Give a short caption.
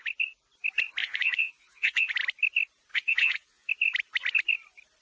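Quail calling.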